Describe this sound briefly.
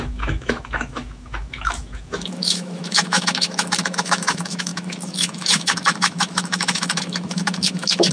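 Close-miked chewing and biting of crispy fried chicken: many small crackling crunches and mouth clicks.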